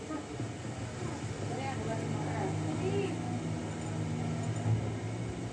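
Indistinct voices over a steady low mechanical hum, which grows stronger about two seconds in.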